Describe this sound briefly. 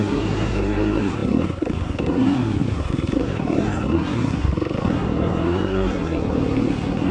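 Yamaha YZ250FX four-stroke single-cylinder dirt bike engine running under way.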